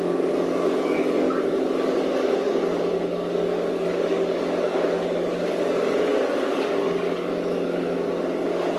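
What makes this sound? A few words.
intro soundtrack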